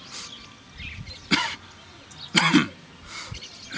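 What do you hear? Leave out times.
A person clearing their throat and coughing.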